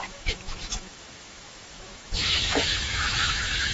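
Water poured from a small plastic bowl into a plastic basin of melon seeds, a steady pour starting a little past halfway. Before it, a few light knocks of plastic bowls being handled.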